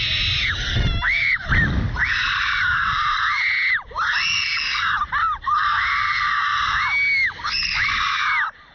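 Two riders on a slingshot reverse-bungee thrill ride screaming over and over, in long high-pitched screams with short breaks for breath. A low rumble, typical of wind on the microphone, sits under the screams between about half a second and two seconds in.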